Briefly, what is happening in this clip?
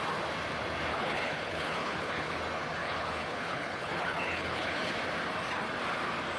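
Union Pacific diesel locomotives and a double-stack container train rolling past: a steady rumble of engines and steel wheels on the rails.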